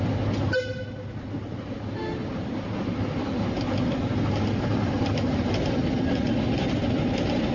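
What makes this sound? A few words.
train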